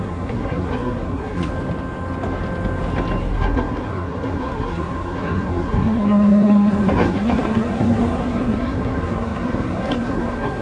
berlin, sonnenallee: aufgegebenes fimengelände - A100 - bauabschnitt 16 / federal motorway 100 - construction section 16: demolition of a logistics company
excavator with mounted jackhammer demolishes building elements, echo of the jackhammer, distant drone of a fog cannon, noise of different excavators
february 18, 2014